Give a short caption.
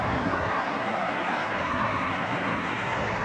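Airbus A320 jet airliner landing, with the steady roar of its twin turbofan engines.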